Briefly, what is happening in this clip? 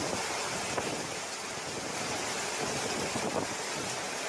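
Hurricane wind and heavy, wind-driven rain making a steady rushing noise.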